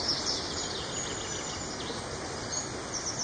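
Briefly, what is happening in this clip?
Several kinds of small songbirds singing around a reedbed, in recurring phrases of fast, high-pitched trills and chirps over a steady outdoor background hiss.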